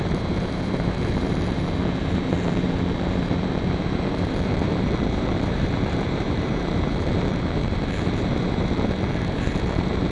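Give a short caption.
HobbyZone Super Cub RC airplane's electric motor and propeller running steadily in flight, heard close up from a camera mounted on the plane: a steady whine over rushing air.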